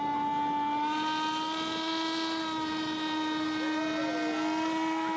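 Steam whistle of the paddle steamer Uri giving one long blast of about six seconds, several tones sounding together as a chord, which cuts off abruptly; a few of the middle pitches waver near the end.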